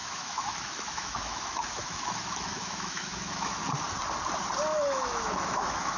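Shallow stream running over rocks, a steady hiss with a few light clicks from steps on stone. A short falling call sounds about four and a half seconds in.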